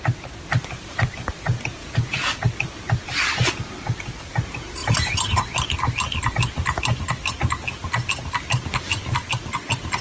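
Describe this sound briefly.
Two small beam-type Stirling hot-air engines running together.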